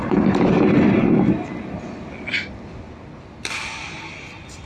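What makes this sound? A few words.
badminton racket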